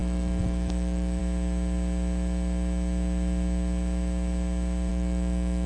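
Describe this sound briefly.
Steady low electrical mains hum with a faint hiss, unchanging throughout.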